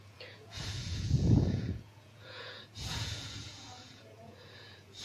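Three soft, breathy puffs of air close to the microphone, each about a second long, like a person exhaling, with a couple of faint clicks just before the first.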